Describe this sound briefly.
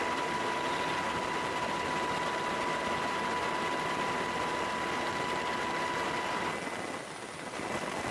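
Steady engine and rotor noise of a helicopter heard from aboard.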